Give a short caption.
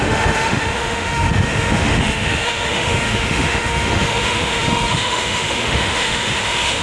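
Heavy road traffic with large intercity buses running close by, engine noise under a steady high whine.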